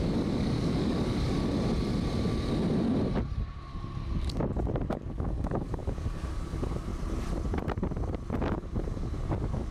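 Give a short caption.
Riding on a motorcycle: wind rushing over the microphone mixed with the engine running steadily.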